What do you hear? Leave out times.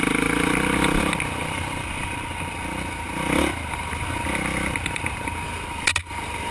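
Dirt bike engine running, revving up and easing off again and again with the throttle. Several sharp knocks cut through it.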